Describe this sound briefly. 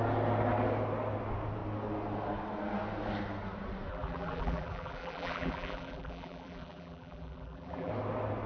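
Propeller aircraft engines droning.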